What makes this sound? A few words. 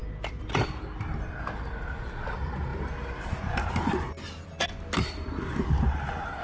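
scooter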